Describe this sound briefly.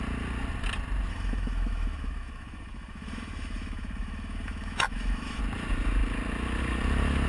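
Adventure motorcycle engine running at low revs over a rough rocky dirt trail, with sharp clattering knocks as the bike jolts over rocks.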